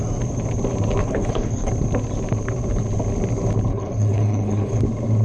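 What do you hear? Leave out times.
Steady rumble of wind on the microphone and tyres rolling under a moving bicycle.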